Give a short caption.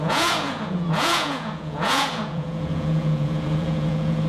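Ferrari XX-programme track car's V12 engine idling.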